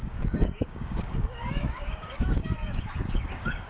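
Children's high voices calling out unintelligibly over an uneven low rumble of wind buffeting the microphone.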